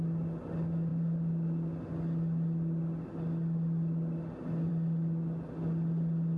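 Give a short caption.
Let L-410 Turbolet's twin turboprops heard inside the cockpit: a loud, deep, steady propeller drone over engine and airflow noise.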